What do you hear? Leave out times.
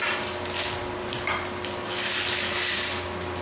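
Frosting being loaded into a plastic piping bag: a utensil scrapes and clinks against a glass mixing bowl, and the bag rustles, in irregular short strokes over a steady hum.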